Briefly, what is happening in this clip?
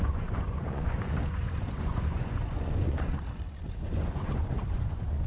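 Wind rushing over a camera mounted on the bonnet of a Toyota FJ Cruiser driving off-road, with the vehicle's engine and tyres rumbling low underneath.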